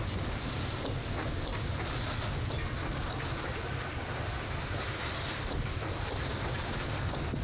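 Open freight wagons of a long train rolling past: a steady rumble of wheels on rail with irregular sharp clicks as the wheels run over the rail joints.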